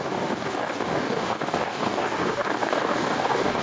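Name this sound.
wind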